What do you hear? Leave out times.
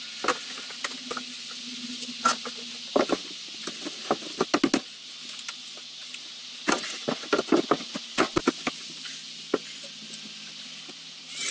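Plastic sheeting being handled and fixed at a ceiling beam: rustling and scraping with scattered light clicks.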